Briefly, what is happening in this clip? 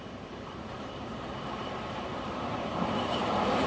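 SNCF TGV high-speed train passing without stopping.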